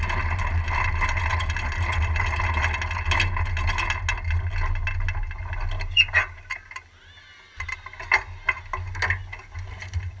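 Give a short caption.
Unpowered soapbox cart rolling on an asphalt lane, a steady rumble of its wheels with air rushing past the onboard mic.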